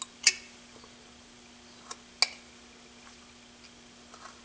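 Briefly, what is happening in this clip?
Hand carving with a knife.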